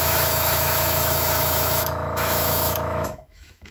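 Airbrush spraying paint onto a fishing lure: a steady hiss of air and paint with a steady hum under it, which dips briefly about one and a half seconds in and stops about three seconds in.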